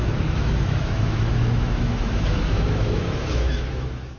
Cra., Bogotá, Colombia - Venececia, Av. 68
It is a main avenue in a popular and commercial neighborhood in the south of Bogota. The engines of the cars and buses that pass through this area at 6pm as the main corridor. The whistles of cars and motorcycles are heard from time to time in the foreground along with people riding their bicycles at a considerable speed. People pass by talking loudly in colloquial language.
Región Andina, Colombia, 21 May